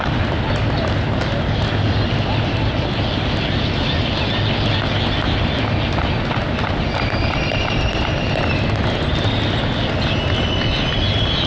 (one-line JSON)
{"title": "United States Minor Outlying Islands - laysan albatross soundscape ...", "date": "1997-12-19 05:37:00", "description": "Charlie Barracks ... Sand Island ... Midway Atoll ... mic 3m from adult male on nest ... laysans ... whinnying ... sky moo ... groaning ... bill clappering ... other birds ... white terns ... black-footed albatross ... bonin petrels ... black noddy ... Sony ECM 959 one point stereo mic to Sony Minidisk ...", "latitude": "28.22", "longitude": "-177.38", "altitude": "14", "timezone": "Pacific/Midway"}